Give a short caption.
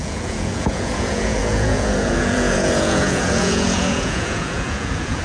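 A motor vehicle passing along a wet street.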